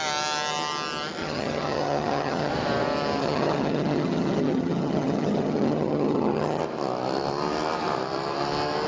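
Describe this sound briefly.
Several race-tuned small automatic scooters running at high revs, their overlapping engine notes rising and falling as they accelerate and back off.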